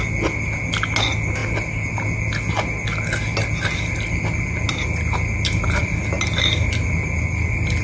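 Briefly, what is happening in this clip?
Close-up eating sounds: chewing and biting on chicken feet and soto, with scattered clicks of a spoon against the bowl.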